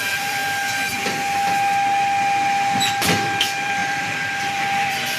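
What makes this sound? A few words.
edge banding machine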